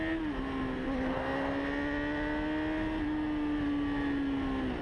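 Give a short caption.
Motorcycle engine revving hard and climbing through the gears, its pitch rising and dropping sharply at each shift.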